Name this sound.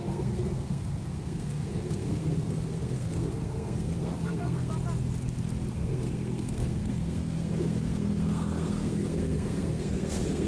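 vehicle engine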